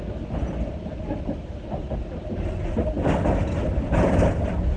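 Tram running on its rails, heard from inside the car: a steady low rumble that grows louder with rattling from about three seconds in.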